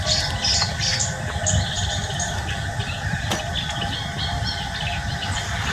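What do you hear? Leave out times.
Birds chirping in short, scattered calls over a steady low rumble.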